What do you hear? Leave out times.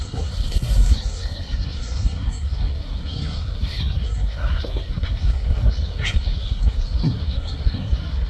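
Outdoor ambience: scattered faint bird chirps over a steady low rumble, with a few soft clicks and scuffs.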